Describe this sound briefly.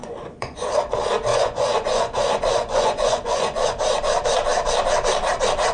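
Plane blade clamped in a Veritas honing guide, pushed back and forth on a diamond sharpening plate.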